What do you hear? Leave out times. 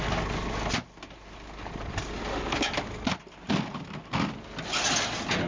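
Full plastic grape buckets knocking and clattering as they are lifted and slid into steel racks on a truck tray.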